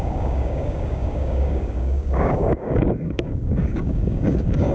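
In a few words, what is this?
wind noise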